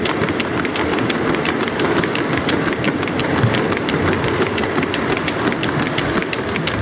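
OO scale model coal hopper wagons rolling along curved track, their wheels clicking rapidly and regularly over the rail joints with a steady running rattle underneath.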